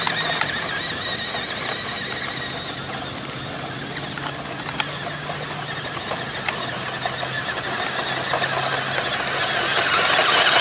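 Electric RC truck's motor and gears whining high-pitched as it drives over rough ground, with a few light ticks. The whine fades as the truck moves away and grows louder as it comes back near the end.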